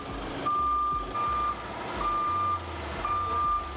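Toyota forklift's reversing alarm beeping about once a second as it backs away with a heavy crate, over the low rumble of its engine.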